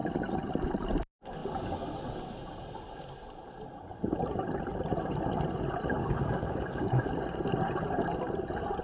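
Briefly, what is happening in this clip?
Scuba diver breathing through a regulator underwater.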